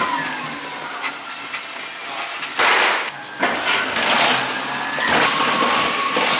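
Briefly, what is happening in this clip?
Linde L12 electric pallet stacker running, its motor giving a steady high whine that wavers slightly in pitch.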